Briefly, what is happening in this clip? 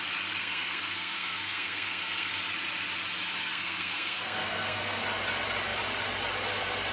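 Belt-driven wood lathe running steadily.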